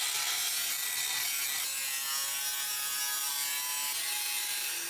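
Angle grinder with a cutting disc slicing into the top of a steel car exhaust muffler: a loud, steady grinding with several ringing tones that drift in pitch as the disc cuts.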